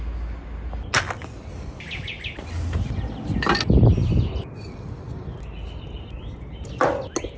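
Cooking handling sounds: three sharp knocks or clacks about three seconds apart, with softer scraping and rustling between.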